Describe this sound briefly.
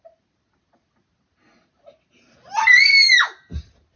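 A young girl laughing in quick bursts.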